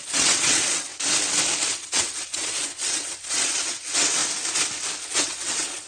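A thin clear plastic bag crinkling and rustling as it is handled and opened out by hand, with sharp crackles throughout, dying down near the end.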